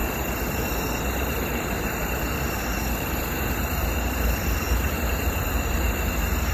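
Wind buffeting the microphone outdoors: a steady low rumble with a rustling hiss, getting slightly louder toward the end.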